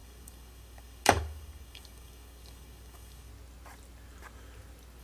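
Someone eating noodle soup from a bowl with chopsticks: faint clicks and chewing, with one sharp knock about a second in.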